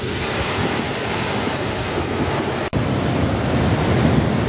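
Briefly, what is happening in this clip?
Sea surf breaking and washing over a rocky shore, with wind buffeting the microphone as a heavy low rumble.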